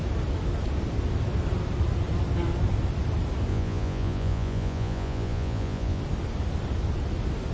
Army Training - Distant Gunfire
Field recording of distant army training gunfire with echo.
Recorded at Hyby Fælled, Fredericia, Denmark - part nature reserve, part army training ground.